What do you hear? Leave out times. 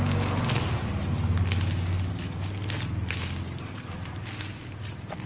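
Slushy slime layered over basic slime, kneaded and pressed by hand, giving very crunchy, dense crackles and pops in quick, irregular runs.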